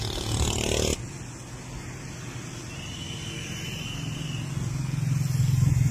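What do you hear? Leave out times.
Road traffic: motorbike and car engines passing.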